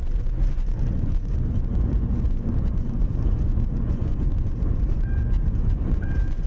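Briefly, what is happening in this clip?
Steady, loud low rumble of a car driving, heard from inside the cabin.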